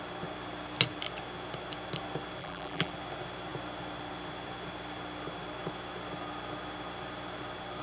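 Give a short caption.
Scattered small clicks and taps of a screwdriver and screws against an e-bike controller's circuit board and aluminium heatsink as it is unscrewed and taken apart, over a steady background hum.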